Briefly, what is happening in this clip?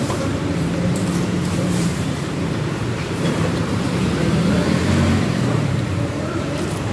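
Steady low rumble of road traffic, with motor vehicle engines swelling and easing as they pass.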